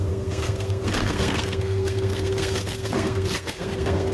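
Paper wrapper rustling and crinkling several times as it is handled and opened to wrap a take-away galette, over a steady hum.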